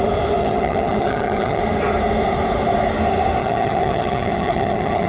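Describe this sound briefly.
Siemens Inspiro metro train running, heard from inside the passenger car: a steady, even rumble of wheels and running gear on the rails.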